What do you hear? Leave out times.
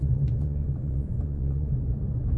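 Steady low rumble of a moving car's engine and tyres on a tarmac road, heard from inside the cabin.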